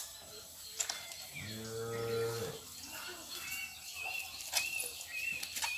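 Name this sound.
cow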